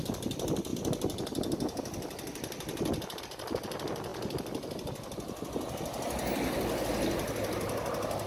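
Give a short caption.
Pneumatic jackhammer breaking up concrete, a rapid, steady rattle of blows.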